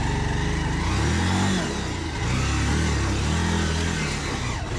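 Motorcycle engine running under way, its pitch rising and falling a couple of times as the rider opens and eases the throttle, over a steady rushing noise.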